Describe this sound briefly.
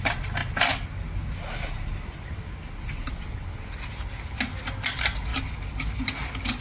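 Irregular light metallic clinks and clicks as clutch plates are stacked by hand into the clutch pack of a Nissan RE0F11A CVT, over a steady low hum.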